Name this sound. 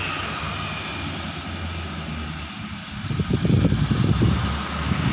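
diesel railcar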